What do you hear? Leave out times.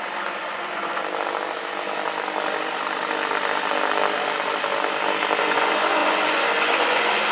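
Large electric scale model helicopter (Vario SA-341/342 Gazelle, 2.36 m rotor) in flight, its rotor noise growing steadily louder as it comes closer. A thin high whine rises steadily in pitch throughout.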